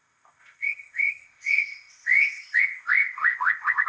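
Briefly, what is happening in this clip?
White-rumped shama singing in bursts of whistled notes.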